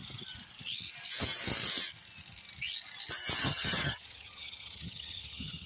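Angle grinder with a sanding disc running, pressed twice against a boat's fiberglass hull bottom to grind out a void in the laminate. Each contact is a short, loud grinding burst over the steady whine of the spinning disc, which fades slowly near the end.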